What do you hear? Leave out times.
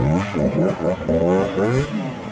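Dirt bike engine revved over and over.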